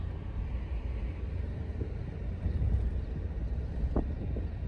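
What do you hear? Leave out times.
Toyota Carina driving: its engine runs steadily under a low road rumble, heard from inside the cabin.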